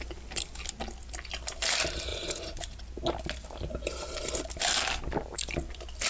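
Close-miked drinking: a few distinct swallowing gulps from a plastic cup, a second or more apart, with quieter mouth and handling noises between.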